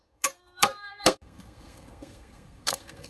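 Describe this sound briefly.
Hammer blows on timber, driving a round toothed timber connector into a beam, as a series of sharp knocks in bursts.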